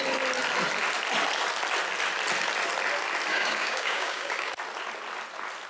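Audience applauding faintly, fading away gradually.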